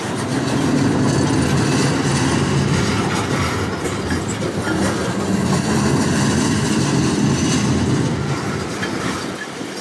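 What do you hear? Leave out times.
Freight train of tank cars rolling past.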